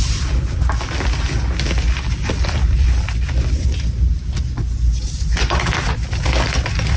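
Hands squeezing and pressing a heap of cornstarch and powder, with soft scattered crackles, then a burst of sharper crunches about five and a half seconds in as a block of gym chalk is crushed between the palms.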